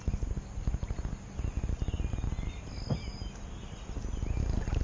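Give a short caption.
Small wind-driven waves lapping and splashing irregularly on a sandy pond shore, with wind buffeting the microphone in a low rumble.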